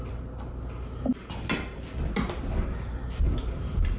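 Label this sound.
dishes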